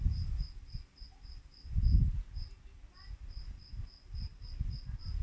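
A cricket chirping steadily, a high thin pulse about four times a second, over gusty low wind rumble on the microphone.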